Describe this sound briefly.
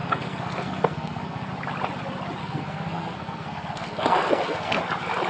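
Steady rush of flowing stream water, with louder bursts of splashing a few times as a man bathes in it.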